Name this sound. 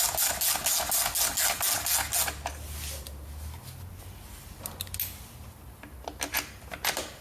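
ratchet wrench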